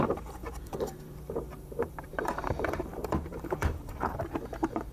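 Plastic case of a Bush portable Bluetooth speaker being closed and turned over by hand on a wooden desk: a string of small clicks and taps, with a sharper knock at the very start and a few louder clicks around the middle.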